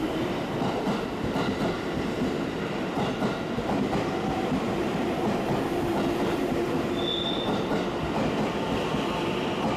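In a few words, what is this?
electric train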